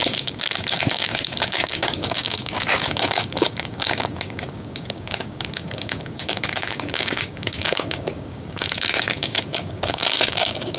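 Wrapper of a small toy packet crinkling and rustling as fingers pick and pull at it, trying to tear it open; the packet is stubborn and won't open. The crinkling stops for a moment about three-quarters of the way through, then starts again louder.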